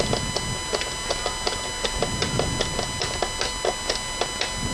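Hand screwdriver driving screws into the plastic housing of a Davis VantageVUE weather station: a run of small, fairly quick clicks, with a few sharper ones in the second half.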